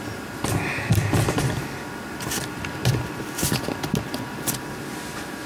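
A few light scattered clicks and knocks from handling things on a desk, over a faint steady hum.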